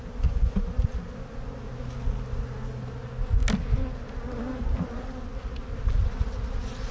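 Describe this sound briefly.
Honeybees humming steadily around an open brood box.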